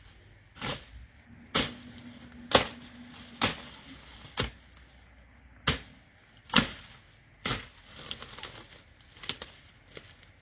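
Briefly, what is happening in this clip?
Chopping through plant stems and brush with a hand blade.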